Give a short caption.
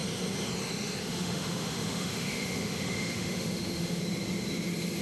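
Jet engines of Thunderbirds F-16 Fighting Falcons running at idle and taxi power, a steady roar with a faint high whine that drifts in pitch.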